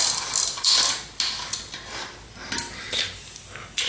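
A Shimano 6-speed bicycle freewheel being unscrewed by hand from the rear hub threads: a run of irregular, fairly faint metallic clicks and scrapes from the spinning freewheel.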